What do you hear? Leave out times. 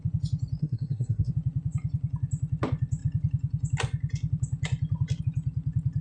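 Small motorcycle engine running at low speed with an even, rapid pulsing beat as the bike rolls slowly along.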